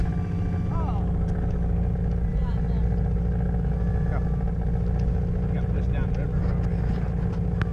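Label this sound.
boat motor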